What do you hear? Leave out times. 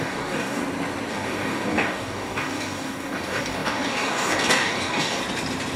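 Caterpillar excavators tearing down a reinforced-concrete bridge: engine running with irregular knocks and crunches of concrete and rebar as a demolition jaw bites into the deck.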